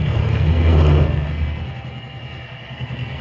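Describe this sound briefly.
Milling machine's end mill cutting a slot in steel plate as the table is cranked by hand.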